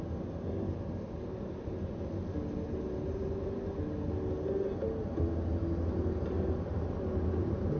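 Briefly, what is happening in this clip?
Steady low rumble of a moving vehicle heard from inside the cabin.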